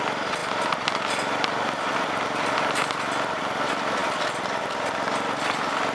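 Murray riding lawn mower's engine running steadily as it tows a flatbed trailer, with the wire dog kennel on the trailer rattling in scattered clicks.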